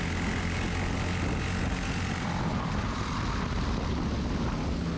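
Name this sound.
kart engine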